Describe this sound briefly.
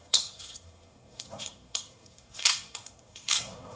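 About half a dozen short rustles and scrapes of hands handling a small object close to the microphone, scattered unevenly.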